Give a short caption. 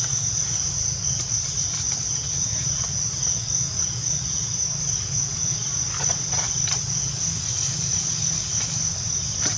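A steady, high-pitched insect drone, over a low rumble, with scattered faint clicks and rustles.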